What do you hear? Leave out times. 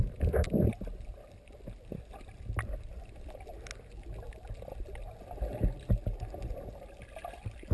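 Muffled water noise heard by a camera held underwater: low sloshing and rumbling.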